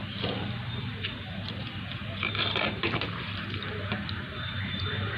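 A hand dipping idlis into a plastic bowl of water and lifting them out: soft splashing, with a few light knocks a little before halfway through, over a steady low hum.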